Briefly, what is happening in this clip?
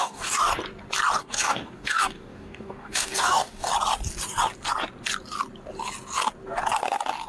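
Refrozen freezer frost being bitten and chewed right at a handheld lavalier microphone.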